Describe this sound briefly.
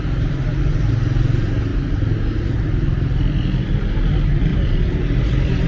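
City street traffic: a steady rumble of car and motorbike engines.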